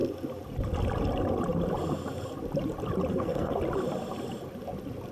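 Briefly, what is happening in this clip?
Scuba regulator exhaust bubbles heard underwater.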